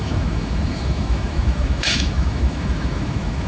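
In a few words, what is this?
hand slap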